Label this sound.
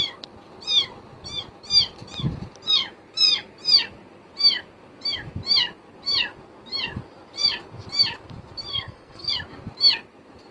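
kitten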